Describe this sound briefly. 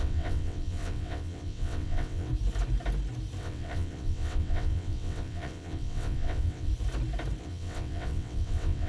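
Printing-press machinery running, its sounds repeated and layered into an experimental composition: fast, even mechanical strokes over a heavy pulsing low thump.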